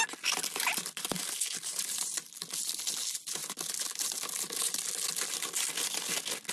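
Paper mailing envelope tearing and a clear plastic bag crinkling as a package is unwrapped by hand, with many sharp crackles. The rustling stops about a second before the end.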